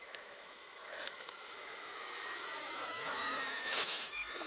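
Durafly T-28 Trojan RC model's electric motor and propeller whining in a close pass, growing louder to a peak about four seconds in, its pitch dropping slightly as it goes by.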